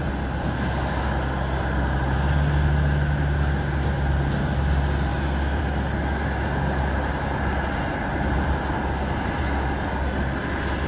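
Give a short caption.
Airport ramp noise.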